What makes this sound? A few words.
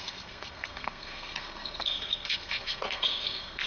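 tennis rally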